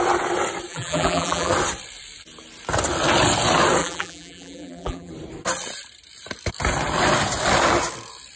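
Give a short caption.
Octane One Void dirt jump bike rolling and jumping on packed dirt: tyre noise in short passes with a few gaps between them.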